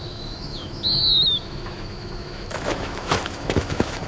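A bird's short warbling chirp, about a second and a half long, near the start. It is followed by a few soft rustles and clicks.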